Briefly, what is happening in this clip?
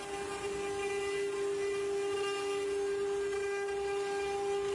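Spindle motors of a multi-head CNC wood-carving router running together: a steady high-pitched whine with a rough haze of the bits cutting into wood beneath it.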